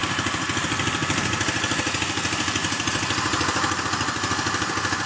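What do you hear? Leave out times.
Small engine aboard an outrigger fishing boat running steadily at an even speed.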